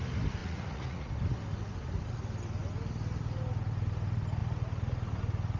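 Street traffic with a motor vehicle's engine running close by, its low, evenly pulsing rumble growing louder toward the end.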